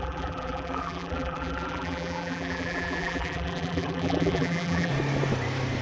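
Kawasaki Ninja 400's parallel-twin engine running at low revs in slow traffic. It picks up revs about halfway through and eases off again near the end.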